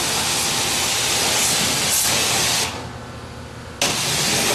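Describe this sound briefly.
Pressure washer's water jet spraying hard, rinsing loosened grease and cleaner off an oily engine area.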